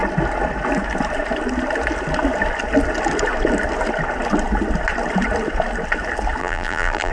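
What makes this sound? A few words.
water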